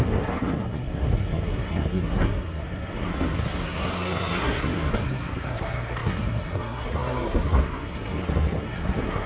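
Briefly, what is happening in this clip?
Wind rushing over the microphone of a Honda PCX scooter on the move, with the scooter's engine and road noise underneath.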